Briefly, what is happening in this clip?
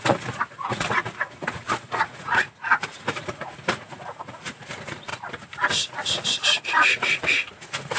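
A flock of ducklings peeping continuously in many overlapping high calls.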